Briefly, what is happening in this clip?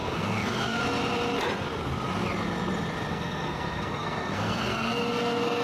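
Truck-mounted borewell drilling rig running, with sharp metal clanks now and then.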